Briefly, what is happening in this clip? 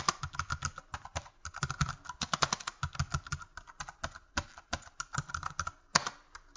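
Computer keyboard typing.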